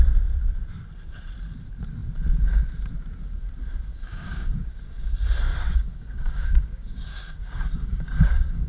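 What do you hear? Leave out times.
Wind rumbling on an action camera's microphone while skiing downhill.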